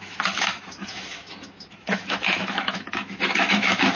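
Thin plastic bottle being cut around the neck with scissors, its plastic clicking and crinkling under the blades: a run of sharp clicks, thickest from about halfway through.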